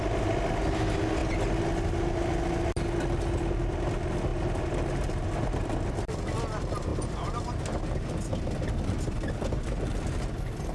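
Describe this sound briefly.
Vehicle engine running and road noise heard from inside the cabin while driving over a rough gravel road: a steady low rumble with a faint engine drone and scattered rattles and knocks.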